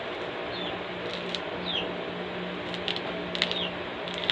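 Firm, unripe rind of a green dalandan (Philippine sour orange) being peeled by hand: faint, irregular squishy tearing with a few short sharp clicks, over a steady low hum.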